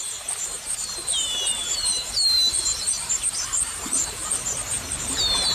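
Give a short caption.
Outdoor nature ambience: many short, falling bird chirps over a steady, pulsing high insect trill.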